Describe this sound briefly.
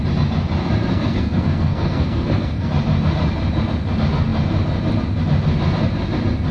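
Freight train of open-top coal hopper cars rolling past, a steady loud rumble with wheels clicking over the rail joints.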